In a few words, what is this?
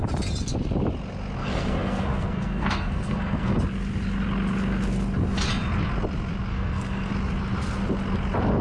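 truck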